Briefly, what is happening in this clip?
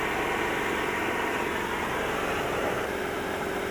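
Air compressor running steadily, with the hiss of the compressed-air sandblasting gun blasting abrasive against a stone door frame to strip old paint.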